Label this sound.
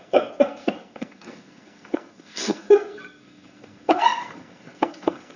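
dog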